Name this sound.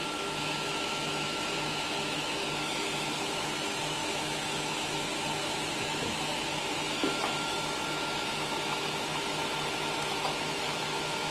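room tone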